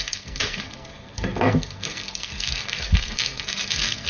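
Plastic mailing bag being torn open and handled, its plastic crinkling: a couple of sharp snaps in the first two seconds, then steady dense crinkling from about two and a half seconds in.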